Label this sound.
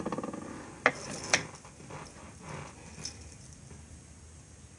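rattle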